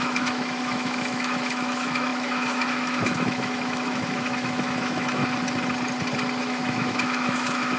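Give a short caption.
Wood lathe running with a steady motor hum while a turning gouge cuts the spinning epoxy resin and bamboo blank, a continuous scraping cut with scattered small clicks as ribbon shavings peel off.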